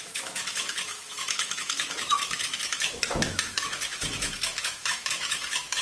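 Whole nutmeg rasped on a small hand grater over the pan, a fast run of scratchy strokes, with onions and garlic frying quietly in butter underneath. A dull knock near the middle.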